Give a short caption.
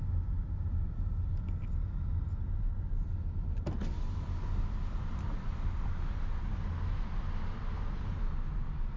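Interior sound of an Audi A3 30 TFSI on the move: a steady low engine and road rumble.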